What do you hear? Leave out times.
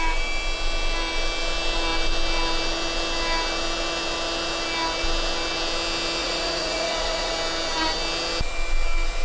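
Small electric rotary carving tool running with a steady whine as it grinds away a knuckle of Japanese maple wood.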